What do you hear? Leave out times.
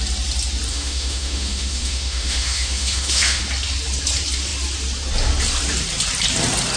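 Water running from a tap, with irregular splashing throughout.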